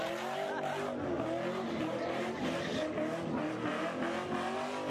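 A car's engine held at high revs while its tires squeal, spinning donuts; the pitch wavers up and down.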